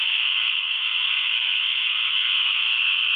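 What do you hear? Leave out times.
Steady receiver hiss from the Karat-M radio's loudspeaker under a faint low hum, with a few sharp clicks.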